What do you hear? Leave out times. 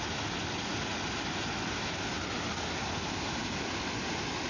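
Whitewater of a creek cascade, rushing steadily with an even, unbroken noise.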